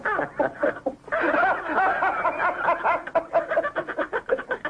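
A man laughing behind his hand, a long run of quick, giggling laughs with a short break about a second in.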